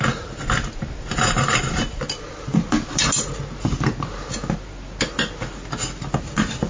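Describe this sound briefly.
A screwdriver turning small screws into the cast aluminium air duct of a 1960s Hoover Junior 1334A vacuum cleaner, with irregular metallic clicks and scrapes.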